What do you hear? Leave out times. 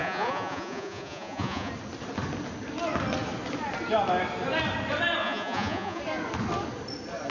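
Spectators' voices and shouts in a gymnasium, with a basketball bouncing on the hardwood court and scattered knocks of play.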